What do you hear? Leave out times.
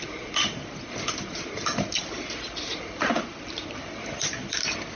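Snow crab leg shells cracking and clicking sharply and irregularly as they are bitten, with chewing and sucking at the meat.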